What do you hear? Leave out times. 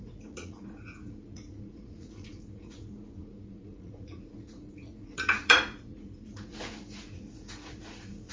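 A metal fork clinking and scraping on a plate during eating, with a few sharp clinks.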